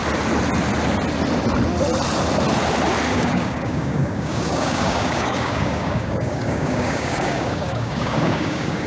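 Small waves washing in and drawing back over a shingle (pebble) beach, with wind rumbling on the microphone.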